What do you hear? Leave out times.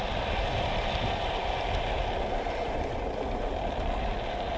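Steady rush of wind on an action camera's microphone with the rumble of speed trike wheels rolling on asphalt, during a fast downhill run at about 60 km/h.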